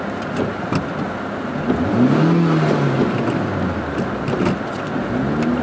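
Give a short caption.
Car driving on a wet road, heard from inside the cabin: steady road and rain noise with scattered sharp ticks of rain on the car.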